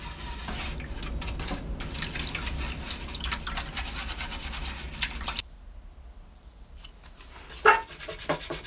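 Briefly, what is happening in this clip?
Brush scrubbing the plastic drum of a toy cement mixer in a tub of water.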